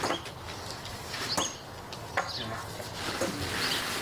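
Four sharp knocks of a hand tool striking, irregularly spaced about a second apart, from work levelling the ground for pavers.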